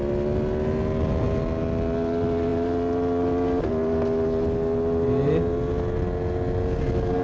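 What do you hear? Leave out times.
Sport motorcycle engine running at high revs at highway speed, heard from on the bike with wind rush.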